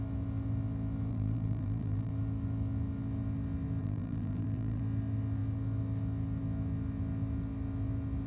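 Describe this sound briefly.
Cabin noise of a Cathay Pacific Airbus A330-300 climbing after takeoff.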